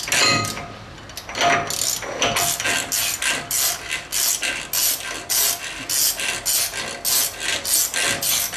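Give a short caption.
Hand ratchet wrench clicking in long runs of quick clicks, broken by a few short pauses, as nuts are run off the front wheel spindle of a Ford TTB 4x4 axle.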